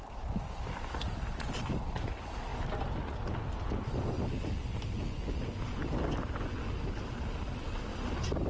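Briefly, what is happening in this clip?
Wind rushing over the microphone during a mountain bike ride on a dirt trail, with tyre rumble and many short clicks and rattles from the bike over bumps.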